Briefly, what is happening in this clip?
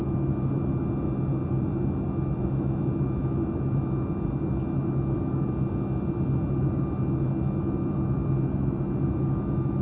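Steady cabin noise inside a Boeing 737 MAX 9 airliner with its CFM LEAP-1B engines running evenly. A loud low hum carries a few steady tones above it, with no change in pitch or level.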